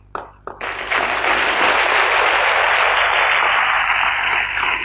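Audience applauding, a dense crackle of many hands clapping that breaks out about a second in, after a few brief sounds, and holds steady.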